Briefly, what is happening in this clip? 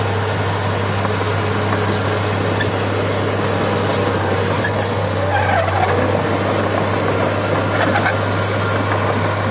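Komatsu D31P crawler bulldozer's diesel engine running steadily under load as it pushes soil with its blade, with clanking from its steel tracks.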